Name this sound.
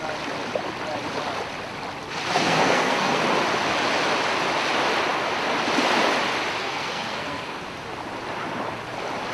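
water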